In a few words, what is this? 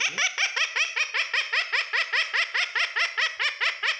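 parrot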